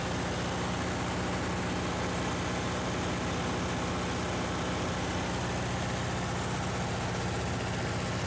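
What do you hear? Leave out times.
Perkins 1004-4TG four-cylinder turbocharged diesel engine of a 75 kW generator set running steadily at constant speed.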